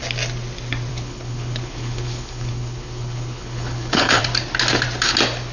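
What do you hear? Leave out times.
Hands tying a bow of thick baker's twine on a plastic treat bag, making light clicks and rustles.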